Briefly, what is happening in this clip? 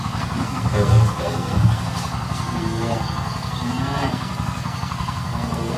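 Soft, murmured voices from the group, not clear enough to make out, over a steady low motor rumble.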